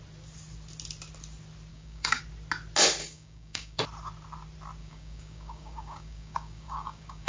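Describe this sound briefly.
Several sharp plastic clicks.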